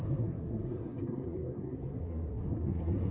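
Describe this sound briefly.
Car interior road noise: a steady low rumble of tyres and engine while driving on a paved road, the engine note shifting now and then.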